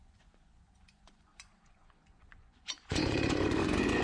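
Oleo-Mac GS 651 two-stroke chainsaw starting up. A few faint clicks and a sharp sound come just before the engine catches about three seconds in, and it then runs loud and steady.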